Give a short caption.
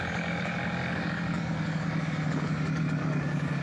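Petrol brush cutter's small two-stroke engine idling steadily, the trimmer fitted with a boat outboard attachment.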